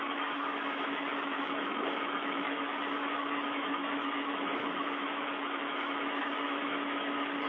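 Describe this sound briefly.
Steady hiss of an open space-to-ground radio channel.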